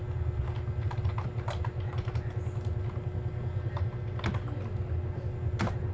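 Typing on a computer keyboard: scattered keystrokes, with two louder key presses in the second half, over a steady low hum.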